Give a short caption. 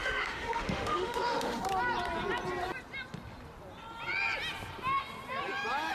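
Players shouting and calling to each other on a football pitch, high-pitched and short, with a few sharp thuds of the ball being kicked.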